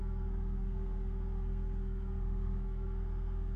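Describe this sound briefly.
Diesel engine of a heavy crawler machine running steadily, heard from inside its cab as a loud, even drone with a deep hum.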